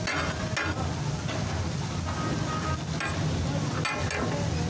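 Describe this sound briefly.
Fish katakat sizzling on a large steel tawa griddle while flat metal spatulas strike and chop against the hot plate in quick, irregular clacks.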